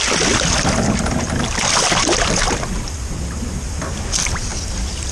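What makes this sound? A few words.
water splash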